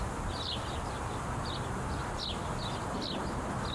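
A bird chirping repeatedly, short high calls about two a second, over a steady background hiss.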